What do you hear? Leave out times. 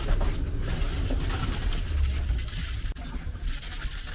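Wet sponge scrubbing a plastic computer faceplate.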